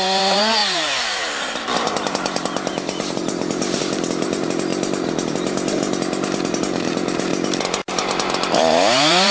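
Husqvarna two-stroke chainsaw at full throttle, easing off about half a second in. It then runs slower and rougher for several seconds and revs back up to full speed near the end.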